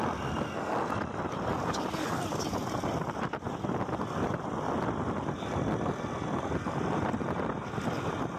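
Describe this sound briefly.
A motorbike running while being ridden, with loud wind rumble on the microphone.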